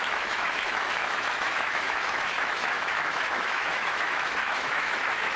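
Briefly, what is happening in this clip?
A small theatre audience applauding.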